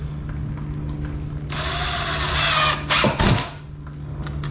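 Cordless impact driver driving a screw through a steel piano hinge into the board: one run of about a second and a quarter with a wavering pitch, then two short bursts a moment later.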